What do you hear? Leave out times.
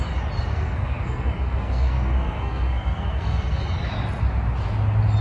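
Outdoor background: a steady low rumble with a few faint bird chirps.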